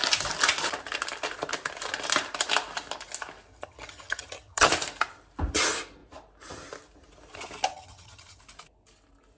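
Paper coffee filter crinkling as it is opened and pressed into a plastic pour-over cone, then a few sharp knocks and the rustle of a paper coffee bag as grounds are tipped in. It goes quieter near the end.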